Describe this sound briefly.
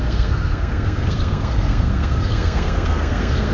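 City street traffic: a steady, dense rumble of passing vehicles and engines.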